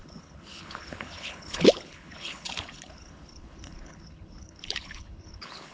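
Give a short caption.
Water lapping and sloshing gently against a float tube.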